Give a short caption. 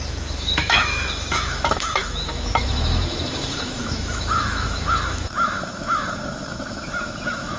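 Birds calling in the background.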